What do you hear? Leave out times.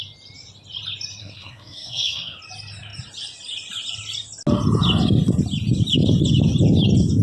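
Many songbirds chirping and singing in quick, repeated high notes throughout.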